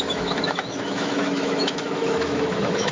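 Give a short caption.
A tracked tank's engine running hard with a steady hum as the tank climbs onto a minivan and crushes it, with scattered cracks and crunches of metal and glass throughout.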